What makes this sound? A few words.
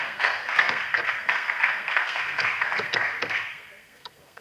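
applause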